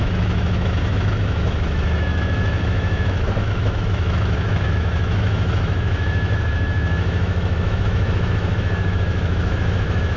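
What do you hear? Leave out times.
Cabin noise of a Cessna T210 Turbo Centurion gliding in to land after a catastrophic engine failure: a steady low rumble from the crippled engine and propeller under rushing airflow, with a faint wavering whistle.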